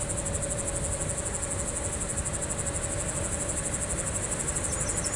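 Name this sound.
insects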